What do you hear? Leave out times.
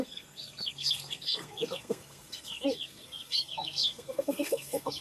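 Chickens clucking, mixed with quick runs of high chirps.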